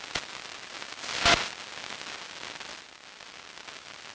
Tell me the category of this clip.
Sound effects > Objects / House appliances